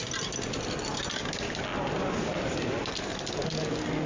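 Aerosol spray-paint can hissing in short bursts, with a few sharp clicks among them, most of it in the first half and again near the end.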